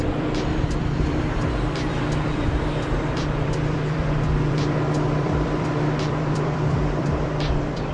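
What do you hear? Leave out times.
Boat's Mercury outboard motor running at a steady speed with the boat under way.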